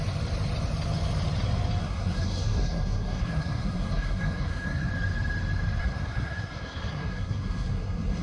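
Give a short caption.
M62 diesel locomotive's two-stroke V12 diesel engine running as the light engine rolls past close by and draws away.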